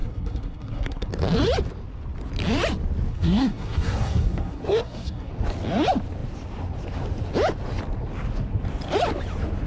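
Long zipper on a canvas mainsail cover being pulled open by hand in about seven short rasping strokes, roughly one every second or so.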